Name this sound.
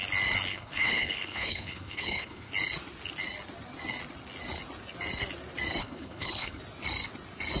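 mask machine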